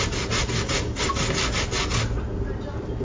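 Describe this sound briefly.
Long stainless-steel rasp grater scraping a pale peeled root into a bowl, in quick, repeated strokes that keep up steadily.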